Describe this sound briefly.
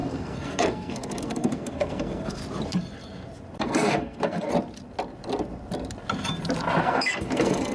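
Socket ratchet wrench clicking in rapid strokes as it spins off the loosened nut on a riding mower's deck belt pulley.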